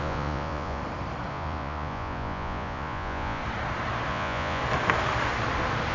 Berlin Wall of Sound, Dreilinden, Potsdamer Chaussee 120909